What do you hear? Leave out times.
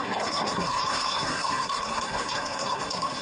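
Metallic ringing and clinking from the harness and chains of a mule dragging a stone-loaded sled over sand.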